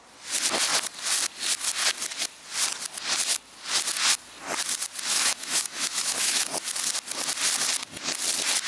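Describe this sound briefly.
Ground fountain fireworks spraying sparks with dense crackling over a hiss, played backwards.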